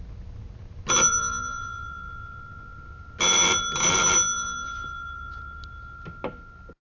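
Electric alarm bell of a carnival wire-and-wand game ringing as the wand touches the rod: a short rattling ring about a second in, then a longer double ring around three and a half to four and a half seconds, its tone slowly dying away. A light click near the end.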